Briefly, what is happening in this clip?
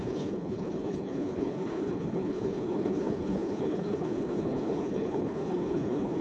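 R68A subway car running through a tunnel, a steady loud rumble of wheels on rail with a few sharp clicks.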